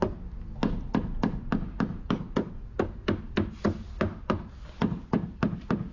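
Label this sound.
hammer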